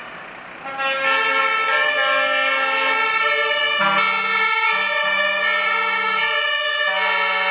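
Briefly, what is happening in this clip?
Two-tone sirens of passing fire engines, several sounding at once, each switching back and forth between two steady pitches. The sound drops away briefly a few times between trucks.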